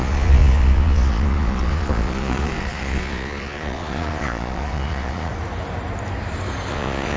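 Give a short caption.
Road traffic passing: steady engine and tyre noise from cars and larger vehicles.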